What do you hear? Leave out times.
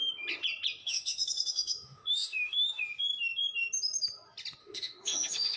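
Caged songbirds, an SRDC flycatcher and a tledekan gunung, singing in a back-and-forth duel: quick varied chirps, trills and sliding whistles in rapid phrases with short pauses.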